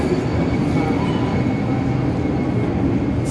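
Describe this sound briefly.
A passing train with its wheels squealing.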